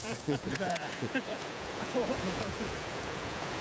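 Steady rush of river rapids, with indistinct voices talking over it for the first couple of seconds.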